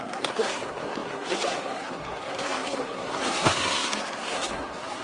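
River water rushing and splashing around legs wading through a deep river crossing, with irregular louder splashes as the wader steps across the stony bed.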